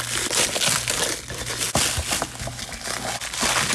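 Clear plastic wrap crinkling in irregular crackles as it is pulled off a thick aluminium wheel spacer by hand.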